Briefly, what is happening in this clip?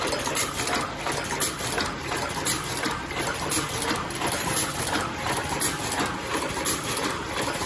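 Yuanhan YH-S01 automatic wire cutting, stripping and double-end crimping machine running: a steady, rapid mechanical clatter of clicks and knocks from its feed, cutter and crimping presses.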